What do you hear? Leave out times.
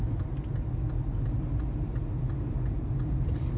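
Steady low rumble of a car's engine and tyres heard from inside the cabin while driving in slow traffic.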